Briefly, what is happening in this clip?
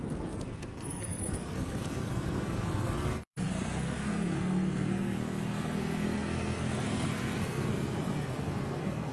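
Tour coaches' diesel engines running as the buses drive past.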